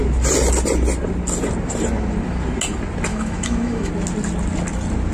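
Close-up eating sounds: a person chewing a mouthful of food with wet mouth noises, with a burst of crackly chewing about half a second in and a single sharp click about halfway through.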